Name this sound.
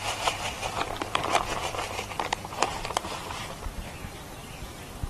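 plastic container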